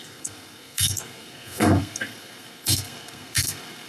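Four separate sharp keystrokes on a computer keyboard, each with a slight thump, spaced roughly a second apart.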